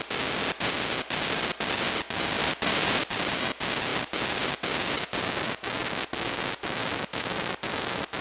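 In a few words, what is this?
effects pedal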